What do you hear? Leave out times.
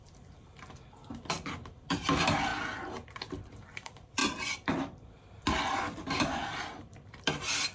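Metal spoon stirring and scraping apple pie filling in a nonstick pot as it thickens with cornstarch. Repeated scraping strokes come at irregular intervals, with a few sharp clicks of the spoon against the pot.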